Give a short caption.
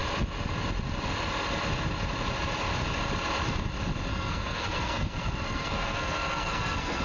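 K-Lion Santa 200 quad bike's engine running at steady road speed, with wind buffeting the microphone.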